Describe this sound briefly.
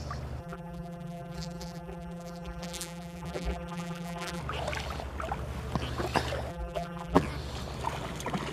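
Creek water sloshing and splashing around a wading angler, over a steady low rush of the stream.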